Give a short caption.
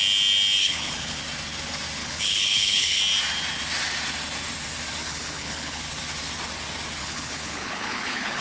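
Concrete block plant machinery running at the curing racks.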